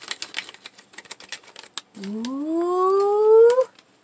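Plastic crinkling and rustling as an MRE food pouch is pulled out of its flameless ration heater sleeve. About two seconds in, a loud squeal rises steadily in pitch for under two seconds, then stops abruptly.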